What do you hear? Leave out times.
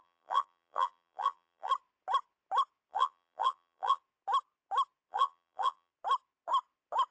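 Bird-lure recording of white-breasted waterhen (ruak-ruak) calls.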